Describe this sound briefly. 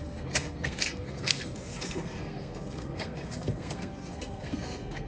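A man eating momo dumplings close to the microphone: soft biting and chewing with irregular small mouth clicks and smacks.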